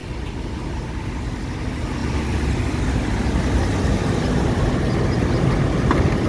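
Mitsubishi Raider's 4.7-litre V8 idling steadily, growing gradually louder, with a couple of faint clicks about six seconds in.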